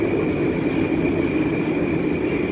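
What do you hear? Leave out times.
Moscow Metro train pulling into an underground station and running along the platform: a steady rumbling that grows louder as it arrives.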